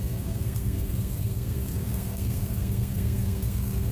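Steady hiss of heavy rain falling outside, heard from indoors, with a low steady hum underneath.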